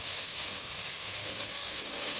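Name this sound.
spray gun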